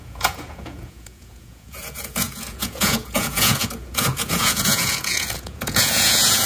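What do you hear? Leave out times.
A plastic scraper scraping thick freezer frost off a wall in long, loud scrapes. Between the scrapes come stretches of quieter crumbly crackling as the frost breaks away.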